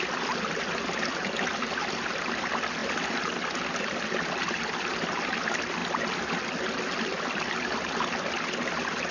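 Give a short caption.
Small brook trickling and gurgling as it spills over a low step, a steady even splashing of water.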